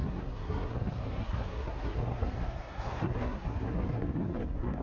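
Strong wind buffeting the microphone, with the rush of waves on the sea.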